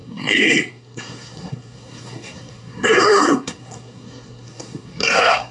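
A man belching on purpose: three loud, drawn-out burps, one just after the start, one about three seconds in and one near the end.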